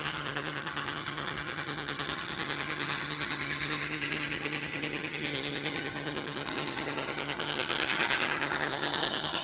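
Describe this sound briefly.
Chicago and North Western 1385, a 4-6-0 steam locomotive, working hard up a grade.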